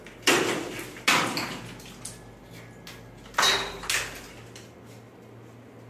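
Four hard knocks on concrete, each ringing briefly in a bare room, over a faint steady hum. They come from work on a spalled concrete ceiling slab with exposed rebar.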